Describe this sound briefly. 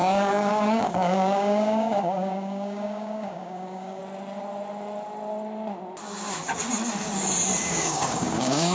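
Rally cars accelerating hard out of hairpins one after another, engines revving high and dropping with each gear change, with tyre squeal. Several cars pass in turn, the sound rising as each approaches and falling away, with abrupt cuts between them.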